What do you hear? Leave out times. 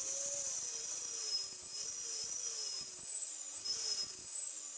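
Electric balloon pump running in spurts as it inflates a long rocket balloon: a high whine whose pitch wavers up and down, stopping briefly a few times.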